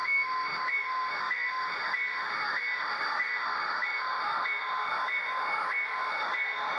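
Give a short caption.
Train cars rolling past, wheels clacking over rail joints in a steady rhythm.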